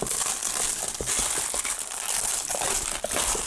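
Black plastic bag wrapping being pulled off a cardboard box and crumpled, crinkling irregularly with a few louder crackles.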